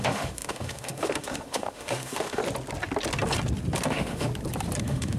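A rapid, irregular run of knocks and slaps on a fibreglass boat as a freshly landed sailfish thrashes on the rope pile in the bottom of the boat.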